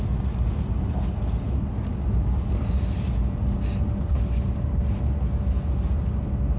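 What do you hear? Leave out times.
Hokkaido Shinkansen bullet train running at speed, heard inside the passenger cabin as a steady low rumble. A faint steady tone drifts slowly lower, and there are a few light clicks.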